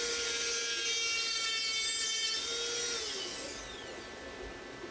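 Dremel rotary tool running at a steady high whine while cutting the plastic spout tip of a gear-oil bottle. About three seconds in it is switched off, and the whine falls away as it spins down.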